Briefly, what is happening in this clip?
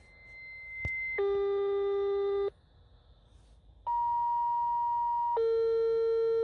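Fire dispatch two-tone paging tones from a radio.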